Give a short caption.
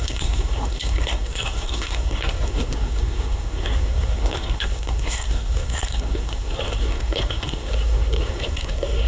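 A person chewing and biting into crunchy fresh salad and oven-roasted chicken, with sharp crunches scattered through.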